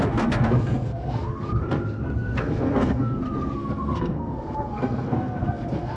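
Siren wailing, its pitch rising quickly and then falling slowly in a cycle of about five seconds, rising twice. Underneath are a steady low rumble and scattered sharp clicks.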